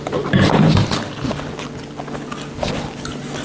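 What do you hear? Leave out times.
People eating rice with their hands: soft chewing and scattered small clicks and taps from hands and tableware.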